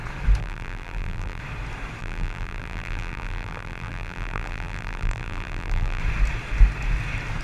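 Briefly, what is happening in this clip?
Fat-tyre mountain bike rolling fast down a dirt forest trail, with a steady rumble of wind on the microphone and tyres on dirt and rattle from the bike.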